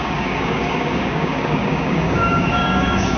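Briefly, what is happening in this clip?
Tokyo Metro Namboku Line subway train pulling in and coming to a stop at the platform, with steady running noise.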